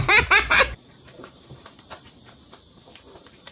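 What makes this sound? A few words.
plastic wrapper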